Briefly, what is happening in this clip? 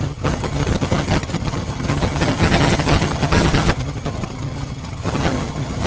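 Loud rumbling, crackling audio disruption on the recording, coming in uneven surges and burying a man's voice.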